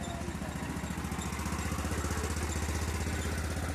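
BMW Isetta bubble car's small single-cylinder four-stroke engine running as the car drives past, with an even rapid pulse. It grows louder toward the middle as the car passes, then begins to ease.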